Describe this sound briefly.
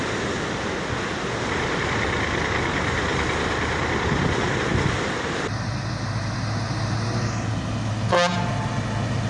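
A Ural 6x6 truck's engine running as it fords a fast river, with rushing and splashing water over the engine note.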